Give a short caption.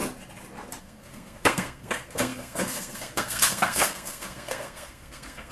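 Foil trading-card packs and a cardboard card box handled on a counter.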